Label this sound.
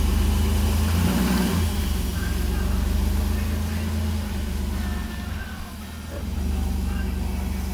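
truck engine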